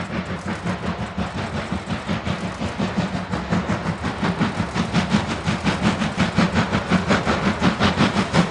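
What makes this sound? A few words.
steam locomotive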